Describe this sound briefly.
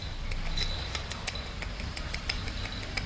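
Plastic snack packet crinkling and crackling in a dog's mouth as it carries and chews it, in quick, irregular clicks that go on almost throughout.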